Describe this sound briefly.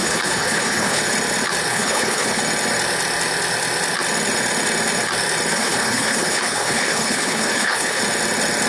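5.25-inch floppy disk drive reading a bare floppy disk that has been cut out of its jacket.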